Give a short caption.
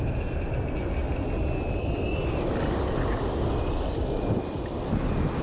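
Strong wind buffeting the microphone on an open beach, a loud steady rumble, with surf behind it and a faint wavering high whine on top.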